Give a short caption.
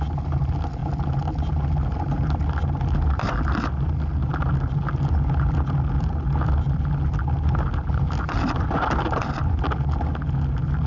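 Road bike rolling along an asphalt road, heard through a camera mounted low by the front wheel: a steady low rumble of wind and road vibration on the microphone, with frequent clicks and rattles as the bike goes over bumps.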